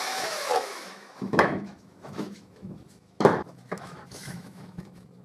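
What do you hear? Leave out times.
Electric chainsaw cutting through branches.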